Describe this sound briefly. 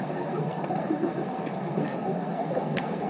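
Underwater ambience recorded beneath the sea.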